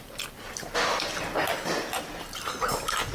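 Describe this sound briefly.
Eating at the table: chewing, with many small clicks and clinks of a spoon and fingers against ceramic plates as rice is mixed with gravy. Faint voices come in briefly a few times.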